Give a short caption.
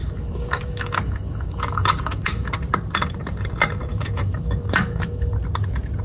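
Irregular small clicks and taps of a hex key and screws against a brake caliper cover as it is fitted and screwed onto a Tesla Model Y rear caliper.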